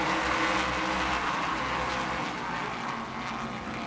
Stafford Speedway - Open Modified Heat Races
Heat Races for the upcoming 81 lap open modified race